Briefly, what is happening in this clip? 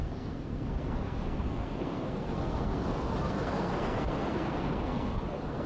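Small sea waves washing up on a sandy beach.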